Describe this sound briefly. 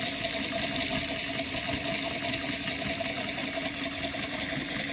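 Model oil pumpjack desk toy running on its small electric motor: a steady mechanical whir from the motor and the moving beam and crank.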